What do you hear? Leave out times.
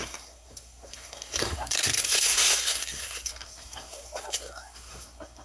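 Hens clucking.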